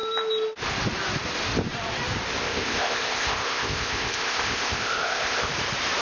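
A steady held tone cuts off abruptly under half a second in. Then wind buffeting the camcorder's microphone takes over as a loud, steady rumbling rush with gusts.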